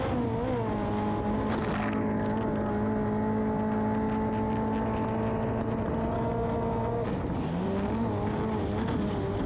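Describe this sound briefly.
Honda F20C inline-four engine of a classic hydroplane running hard at high revs, heard from on board over a rush of spray and wind.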